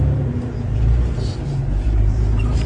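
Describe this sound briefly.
Open tour Jeep's engine running at low speed across slickrock, heard from a seat in the vehicle.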